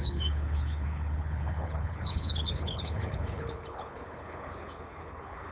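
Caged double-collared seedeater (coleiro) singing: a quick burst of high chirps at the start, then a longer phrase of fast, high sliding and repeated notes from about one and a half seconds in, stopping about three and a half seconds in.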